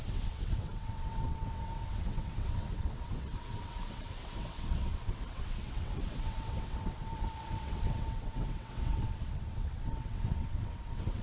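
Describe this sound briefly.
Wind buffeting the microphone of a camera mounted on an F18 catamaran sailing fast under spinnaker. A thin, steady high whistling tone comes and goes throughout.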